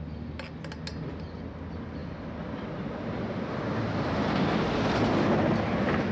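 A few light metallic clicks of an open-end wrench on the bicycle's brake bolt about a second in, then the broad rush of a passing road vehicle swelling up over a few seconds and easing off near the end.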